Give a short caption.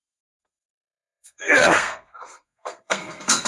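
A man grunting with effort as he presses a heavy barbell.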